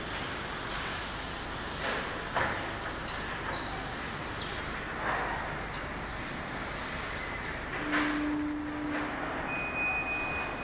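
Pneumatic bag palletizer at work: steady machinery noise with several short hisses of compressed air being vented. A low steady hum sounds for about a second just before the end, followed by a brief high steady tone.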